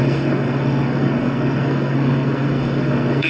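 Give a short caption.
Kitchen knife clinking against a bowl as cheese is cut into cubes over it.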